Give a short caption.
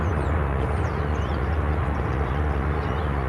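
Diesel railcar idling at the platform.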